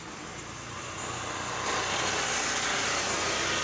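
A steady rushing background noise, like distant engine or traffic noise, swells over the first two seconds and then holds.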